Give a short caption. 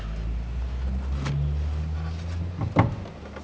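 Engine access cover in a van's cab floor being handled and pressed into place.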